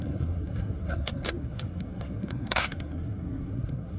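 Crab shells clicking and cracking as a freshly killed crab is handled for cleaning: a few sharp clicks about a second in and a louder crack near three seconds in, over a steady low background rumble.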